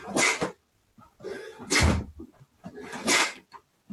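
Repeated Taekwon-Do front snap kicks, three of them about a second and a half apart: each a sharp rush of noise from the dobok and a forceful breath, and on some a thud of a bare foot landing on the wooden floor.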